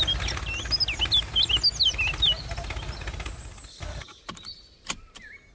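Small DC motor of a homemade toy tractor running with a low buzz while birds chirp loudly over it; the motor stops about four seconds in, followed by two sharp clicks and a few short bird calls.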